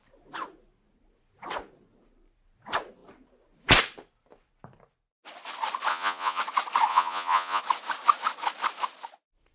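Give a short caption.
Whip cracks and lashes.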